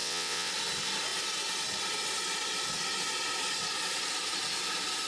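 Steam tank locomotive giving off a loud, steady hiss of escaping steam as it moves slowly off, with no separate exhaust beats.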